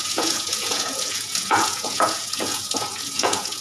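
Split urad dal and moong dal being stirred with a spatula in a black pan as they roast in a little oil: a steady light sizzle and rattle of the lentils. A few sharper scrapes of the spatula against the pan come through, the loudest about halfway in.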